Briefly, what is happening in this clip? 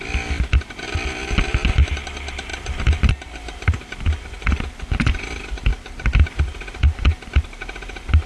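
Dirt bike engine running while being ridden, its pitch rising and falling as the throttle opens and closes, under many sharp knocks and heavy low thumps.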